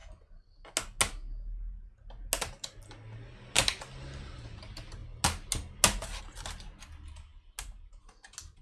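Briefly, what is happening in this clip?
Plastic clicks and snaps as a Dell Inspiron 15 3000 laptop keyboard is pried out of its palm rest, with keys clattering.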